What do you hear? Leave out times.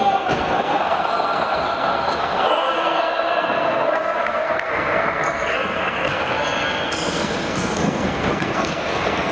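Futsal ball being kicked and bouncing on a wooden sports-hall floor amid indistinct players' voices, all echoing in the large hall.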